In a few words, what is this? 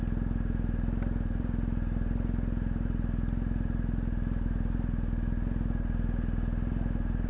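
motorcycle engine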